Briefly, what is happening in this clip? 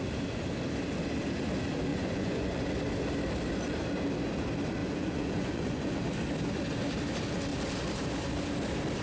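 Freight cars of a long train, mostly covered hoppers, rolling steadily past: a continuous loud rumble and rattle of steel wheels on rail.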